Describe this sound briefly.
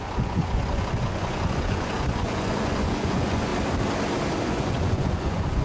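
American semi-truck diesel engine running as the tractor-trailer drives past and turns in, with wind buffeting the microphone.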